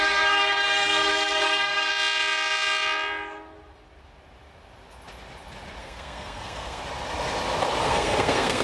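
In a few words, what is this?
diesel train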